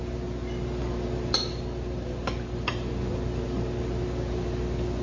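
Steady machine hum in a restaurant dining room, with a few light clinks of tableware during eating: about one and a half, two and a half and three seconds in.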